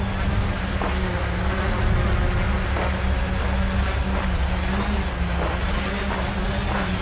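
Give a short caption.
Small electric quadcopter's brushless motors and propellers buzzing steadily, with a high whine, the pitch wavering up and down as the throttle changes.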